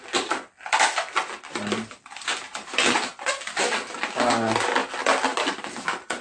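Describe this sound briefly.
Latex twisting balloon squeaking and rubbing against itself and the hands as it is bent and twisted into bubbles: a quick, irregular run of short squeaks and rubs.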